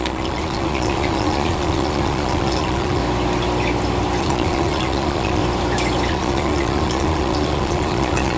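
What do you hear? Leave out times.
Running aquarium: a stream of air bubbles and filter water trickling and splashing, with scattered small drips and pops over a steady low hum.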